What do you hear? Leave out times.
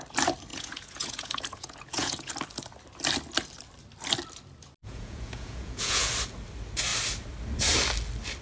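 Clear purple slime squished and kneaded by hand, a dense run of small wet clicks and pops.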